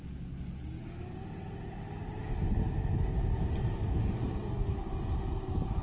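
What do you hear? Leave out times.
Mitsubishi L300 pickup's engine pulling up a steep, slippery rocky climb, its revs rising and falling and the sound growing louder as it comes closer.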